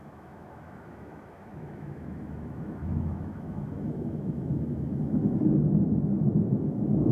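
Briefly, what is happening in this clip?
Thunder rolling.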